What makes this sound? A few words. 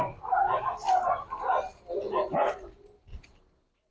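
dog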